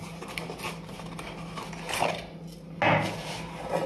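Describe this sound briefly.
Round metal tin and its cardboard box being handled: scraping and rustling of card, with a few short metal knocks and clinks as the tin is lifted out and its lid pulled off.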